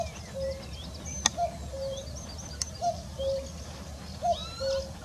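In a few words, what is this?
cuckoo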